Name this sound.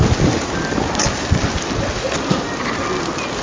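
voice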